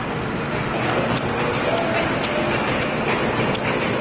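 Shopping cart wheels rolling and rattling steadily over a hard store floor.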